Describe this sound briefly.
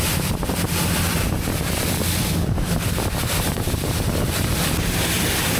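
Strong wind buffeting the microphone: a loud, steady rumble with a hiss over it.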